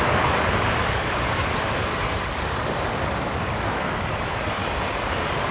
濱海林蔭大道, 新屋區, Taoyuan City - High tide time
High tide time, Late night beach, Sound of the waves, Zoom H2n MS+XY